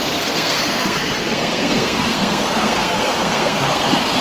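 Small shallow creek flowing over stones and little rapids, a steady noise of running water.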